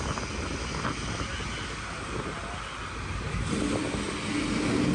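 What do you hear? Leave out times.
A car engine moving off.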